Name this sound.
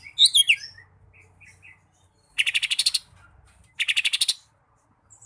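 leafbird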